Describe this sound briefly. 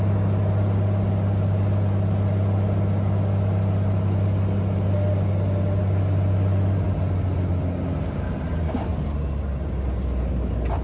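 Piston engine and propeller of a single-engine Cessna bush plane heard from inside the cabin, running steadily on the descent and approach.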